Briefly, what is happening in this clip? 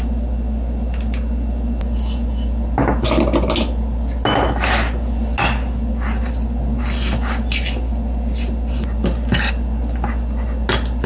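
Metal spoon clinking and scraping against a small ceramic bowl while stirring thick ssamjang paste.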